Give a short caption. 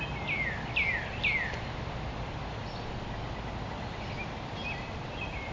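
Songbirds chirping in quick runs of falling notes and later twittering, over a steady low rumble.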